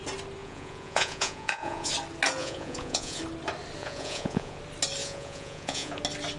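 Fried chicken pieces stirred and tossed in a sizzling sauce in a steel wok, a metal slotted spatula scraping and clinking against the pan over and over.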